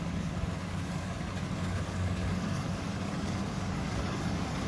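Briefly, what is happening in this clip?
Tracked rice combine harvester running steadily while cutting and threshing: a deep, even engine hum under a broad rushing of the threshing works.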